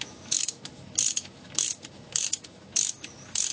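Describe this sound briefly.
Ratcheting screwdriver clicking as it is worked back and forth, tightening a small shock-mount screw on an RC truck.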